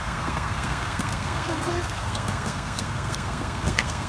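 A toddler's pink Hunter rubber rain boots tapping and scuffing on wet asphalt as she walks in short steps, over a steady hiss of light rain.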